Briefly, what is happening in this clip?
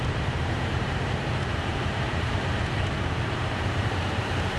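KiHa 183 diesel multiple unit running slowly past at close range, its underfloor diesel engines giving a steady low drone.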